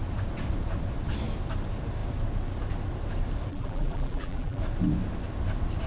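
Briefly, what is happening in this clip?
Felt-tip marker writing on paper: short, irregular scratchy strokes as letters are drawn, over a low steady hum.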